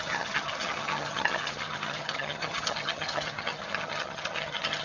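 A large pot of beef stew simmering with faint, steady bubbling, while chopped celery and carrot pieces are slid from a steel bowl into it with soft little patters.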